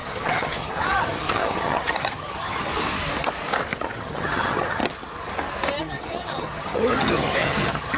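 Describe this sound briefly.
Skateboard rolling over paving stones and concrete: a steady rolling rumble of the wheels broken by sharp clacks and knocks of the board.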